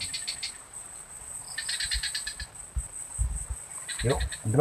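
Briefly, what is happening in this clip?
Wild animals calling by a pond.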